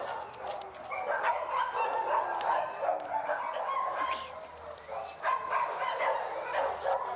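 A dog making short high yips and whines through the whole stretch, mixed with a person's high voice and many sharp clicks and scuffs.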